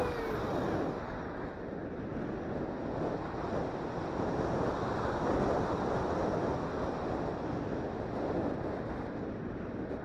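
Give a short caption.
Electric ducted fan of an RC flying wing whining under wind rush.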